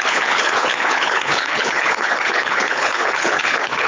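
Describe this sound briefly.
Audience and panel applauding: many hands clapping steadily.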